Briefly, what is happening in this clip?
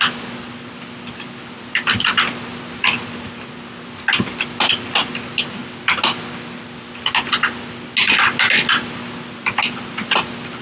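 Computer keyboard typing in short bursts of keystrokes with pauses between, over a faint steady low hum.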